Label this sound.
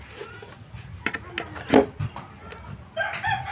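rooster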